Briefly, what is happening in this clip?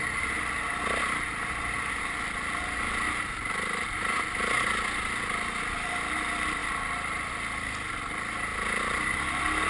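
Dirt bike engine running steadily while being ridden, with wind rumbling on the microphone and a few short knocks from the rough ground.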